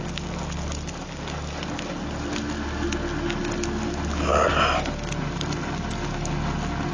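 Soft rain patter, scattered drops over a low steady hum, with a short breathy rush about four and a half seconds in.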